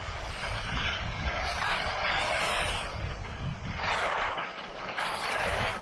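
Skis scraping and hissing over hard, icy snow on a downhill run. The sound swells and fades with each turn and is loudest twice in the second half.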